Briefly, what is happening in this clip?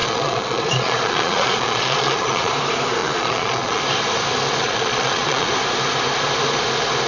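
Hot-air rework station blowing steadily, a constant rush of air with a fan hum, heating the U2 charging chip on an iPhone 5s logic board to loosen its solder for removal.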